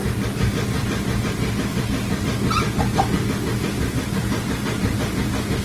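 Polish Lowland Sheepdog (PON) puppies, about four weeks old, whimpering: a short rising whine at the start and a faint high squeak about three seconds in, over low steady background noise.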